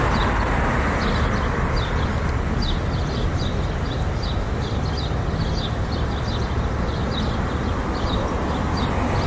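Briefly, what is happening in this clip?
Road traffic on a multi-lane street, a steady rush of cars and trucks that swells as vehicles pass, with small birds chirping over it.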